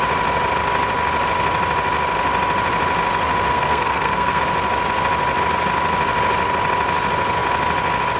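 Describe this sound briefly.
A steady machine drone, engine-like, with a constant high whine that holds unchanged throughout.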